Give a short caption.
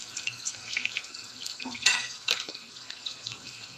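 Hot oil sizzling steadily as potato fries deep-fry in a pan, with breaded cutlets frying beside them.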